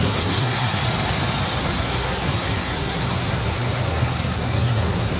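A vehicle engine idling steadily, a low even hum.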